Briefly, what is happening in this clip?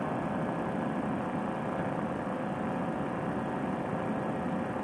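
Fresh Breeze Monster paramotor engine and propeller running at a steady cruise throttle, a constant drone with no change in pitch.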